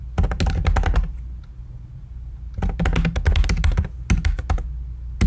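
Computer keyboard typing in three quick bursts of keystrokes with short pauses between them, over a faint low steady hum.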